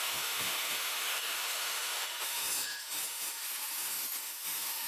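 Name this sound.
mitre saw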